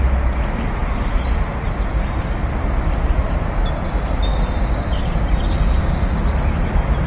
Ascolto il tuo cuore, città. I listen to your heart, city. Chapter X - Valentino Park at sunset soundwalk and soundscape in the time of COVID19: soundwalk & soundscape
Monday March 16th 2020. San Salvario district Turin, to Valentino park and back, six days after emergency disposition due to the epidemic of COVID19.
Start at 6:17 p.m. end at 7:20 p.m. duration of recording 1h'03’00”
Walking to a bench on riverside where I stayed for about 10’, from 6:35 to 6:45 waiting for sunset at 6:39.
The entire path is associated with a synchronized GPS track recorded in the (kmz, kml, gpx) files downloadable here: